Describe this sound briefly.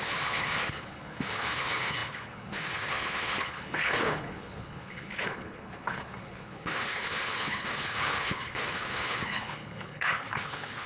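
Vonder MPA 120 airless paint sprayer spraying undiluted acrylic sealer through a 517 tip at about 1,800 psi.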